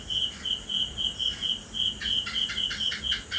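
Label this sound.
insect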